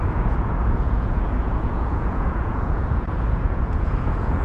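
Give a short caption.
City street traffic: a steady wash of car and road noise with a low rumble, swelling gently now and then as vehicles pass.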